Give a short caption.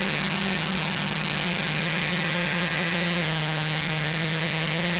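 Radio-controlled model plane's motor and propeller, heard close up from the onboard camera, droning loudly and steadily.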